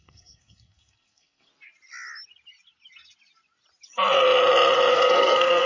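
A young dromedary camel calling: one long, loud, steady call starting about four seconds in, with faint bird chirps before it.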